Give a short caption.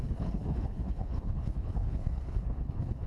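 Airflow rushing over the microphone of a hang glider's camera in flight: a loud, steady rumbling buffet, with a faint wavering whistle in it.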